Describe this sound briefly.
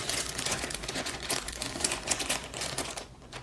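Clear plastic zip-top MRE beverage bag filled with water crinkling as it is squeezed to push the air out and zipped shut.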